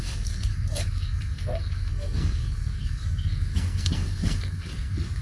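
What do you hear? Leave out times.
Chickens clucking.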